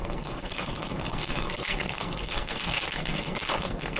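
A trading card pack's foil wrapper being torn open and crinkled by hand: a run of crackling rustles that grows busiest in the second half.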